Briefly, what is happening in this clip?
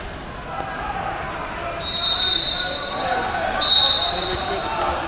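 Busy wrestling-tournament hall: crowd voices and shouts echoing, thuds and shoe squeaks on the mats, and several short held whistle blasts.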